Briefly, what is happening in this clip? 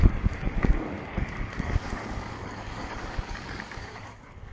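Inline skate wheels rolling on asphalt, with wind buffeting the action camera's microphone and scattered sharp knocks.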